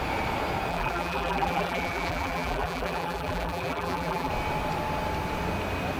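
PKP Intercity electric multiple-unit train approaching slowly over the station pointwork: a steady rumble with a faint, steady whine.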